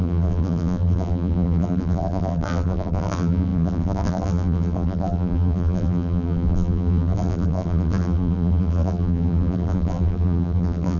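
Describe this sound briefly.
Typing on a keyboard: irregular runs of light key clicks, with short pauses between them, over a steady low background rumble.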